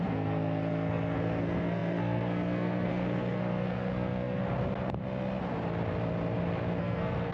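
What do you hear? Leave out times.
Sport motorcycle engine heard from on the bike.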